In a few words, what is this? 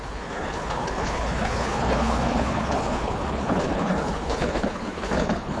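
vehicle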